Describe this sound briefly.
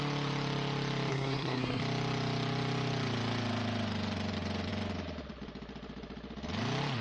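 VT 85 2R 85cc inline-twin four-stroke gasoline model aircraft engine running with a wooden propeller.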